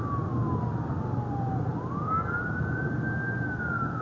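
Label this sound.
siren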